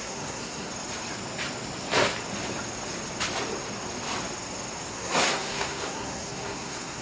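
Steady high chirring of insects, with a few short scrapes over it; the loudest comes a little after one and a half seconds in and again about five seconds in.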